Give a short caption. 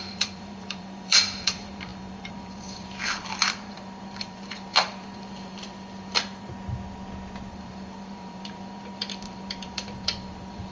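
Sharp metallic clicks of a torque wrench tightening the stuffing box housing bolts.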